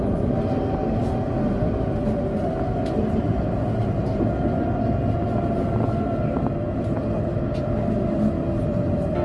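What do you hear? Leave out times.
Alstom Citadis X05 tram running along its track, heard from inside the driver's cab: a steady rolling rumble with faint steady tones over it as the tram slows slightly.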